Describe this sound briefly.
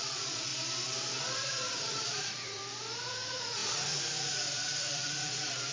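Workshop machinery running: a steady hiss and hum under several whining tones that rise and fall in pitch.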